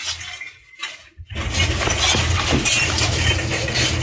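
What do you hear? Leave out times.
Handling noise of a phone being carried and turned while filming: rustling and light clinks and clicks.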